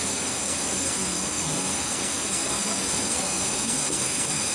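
Steady, faint hiss of room tone, with no distinct event standing out.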